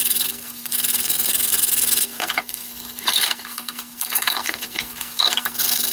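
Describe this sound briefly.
A bench grinder with a wire wheel runs steadily.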